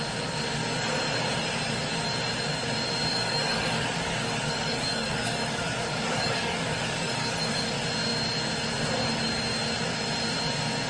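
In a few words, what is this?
carpet extractor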